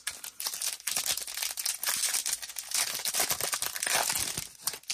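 A shiny foil trading-card pack wrapper being torn open and crinkled by hand: a dense run of crackling that stops suddenly near the end.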